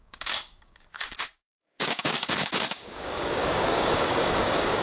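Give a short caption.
Airsoft gun shots.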